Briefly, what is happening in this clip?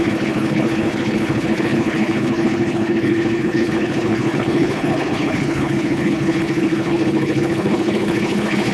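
Ducati Panigale 1199's Superquadro V-twin engine idling steadily in neutral through an Austin Racing exhaust, loud and even in pitch throughout.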